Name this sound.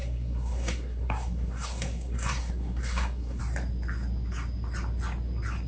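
dog chewing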